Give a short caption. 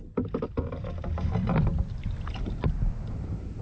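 Water splashing and sharp knocks around a kayak as a hooked largemouth bass is fought and brought alongside, over a steady low rumble of wind on the microphone.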